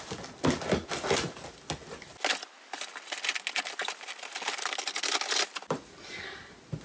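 Cardboard shipping box being opened and rummaged through by hand: its top pulled open, flaps scraping and contents crinkling, in a run of quick irregular scrapes and crackles.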